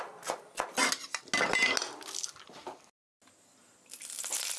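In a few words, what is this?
knife chopping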